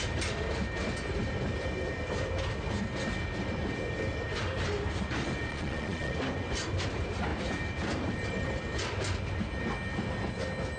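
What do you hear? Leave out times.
Loaded container wagons of a freight train rolling past, their wheels clicking irregularly over the rails above a steady low rumble.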